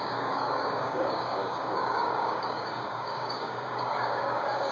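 Small birds chirping now and then, short falling chirps, over a steady outdoor background noise.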